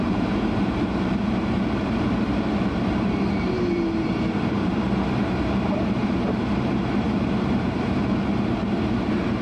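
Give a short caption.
Honda CR-V's defroster blower running at full blast, a steady loud rush of air filling the car's cabin.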